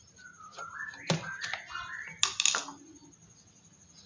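Clicks and clatter of small hard parts as a carburettor is unscrewed and pulled off a knapsack sprayer's small engine, with sharp knocks about a second in and a cluster of clicks near the middle.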